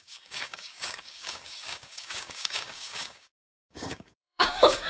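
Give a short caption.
Soft, quick flicking clicks of a fanned wad of banknotes being riffled by hand.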